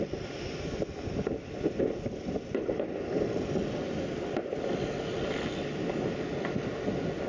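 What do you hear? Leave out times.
Wind buffeting the microphone in a steady low rumble, broken throughout by many short, irregular thumps and pops.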